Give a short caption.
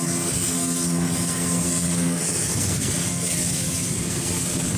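Speedboat engine running steadily at speed, over a constant hiss of rushing water and wind.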